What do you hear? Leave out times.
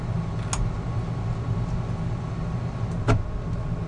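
A steady low mechanical hum, like a motor running, under a few sharp clicks and knocks from hands working connectors and wiring behind the helm panel.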